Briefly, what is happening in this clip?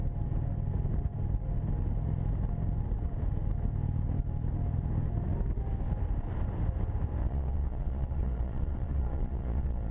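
Harley-Davidson Road King Classic's V-twin engine running steadily at cruising speed, with wind noise on the microphone.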